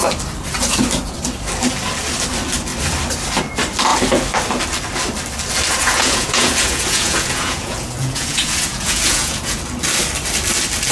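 Hands rummaging in a cardboard box with bubble-wrap packaging: scattered rustles, scrapes and light taps, with a few brief low hums near the end.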